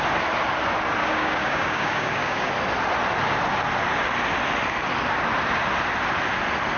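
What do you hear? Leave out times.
Steady jet engine noise of airliners. A widebody jet rolls out on the runway just after touchdown.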